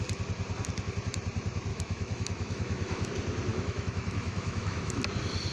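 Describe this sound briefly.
An engine idling: a steady, rapid, even low throb.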